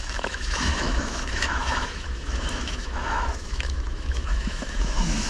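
Ocean water splashing and sloshing around the nose of a surfboard as it is paddled through chop, in irregular splashes about every second. A heavy low rumble of water and wind buffets the action camera's microphone throughout.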